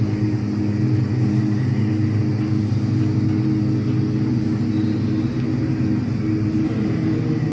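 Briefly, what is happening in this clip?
A group of people humming together on a long, steady 'mmm' at many different pitches that overlap into a drone, as in bhramari (humming bee breath) pranayama.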